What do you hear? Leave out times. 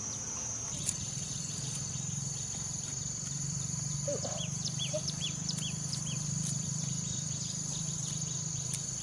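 Steady high-pitched insect chorus, with scattered soft clicks and rustles of peanut pods being plucked from uprooted plants and tossed into a basket.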